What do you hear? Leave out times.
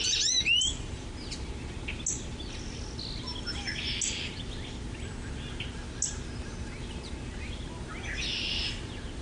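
Small songbirds calling around a backyard seed feeder.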